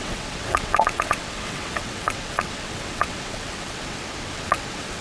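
Sharp, alike clicks heard underwater over a faint steady hiss: a quick run of about six around half a second in, then four single clicks spread over the next few seconds.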